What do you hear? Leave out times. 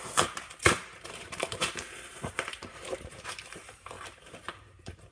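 Packing tape being torn and peeled off a parcel.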